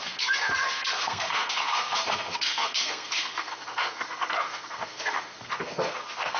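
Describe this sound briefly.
Golden retriever panting hard while lunging and pawing at a cat, with scuffling and many short sharp noises.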